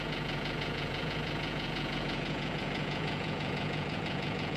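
Tractor engine running steadily at idle, heard from inside its cab.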